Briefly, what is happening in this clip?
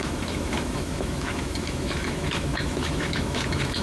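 Kimchi fried rice sizzling in a frying pan as it is stirred with a wooden spatula and perilla oil is added.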